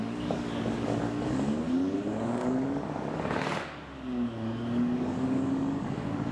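Yamaha Majesty big scooter's engine running and being revved, its pitch rising over several blips. Its note drops briefly a little past halfway, under a short rushing hiss, then comes back up and holds steadier.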